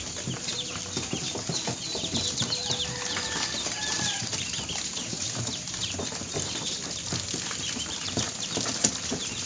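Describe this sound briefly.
A large brood of newly hatched ducklings peeping all at once, a dense unbroken chorus of short, high, overlapping calls.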